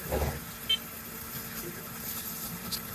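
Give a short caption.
Small tools being handled on a repair bench.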